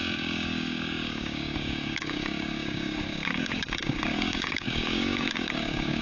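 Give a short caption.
Yamaha dirt bike engine running steadily at low revs, with scattered clicks and knocks.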